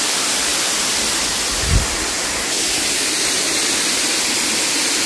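Waterfall cascading down a rock face: a steady, even rush of falling water. A brief low bump about one and a half seconds in.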